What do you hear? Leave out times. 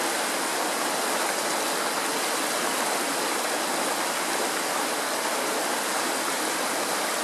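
Shallow mountain stream running fast over rocks in small riffles: a steady, even rush of water.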